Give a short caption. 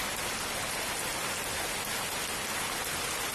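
A basin full of live freshwater crabs scrabbling and crawling over one another, a steady fine crackling hiss like rain.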